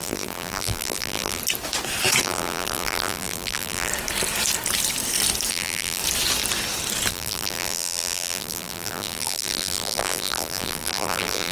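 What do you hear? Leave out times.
Close-miked eating: chewing and lip-smacking of braised chicken adobo and rice eaten by hand, with irregular wet clicks and smacks.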